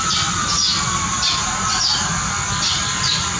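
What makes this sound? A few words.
bird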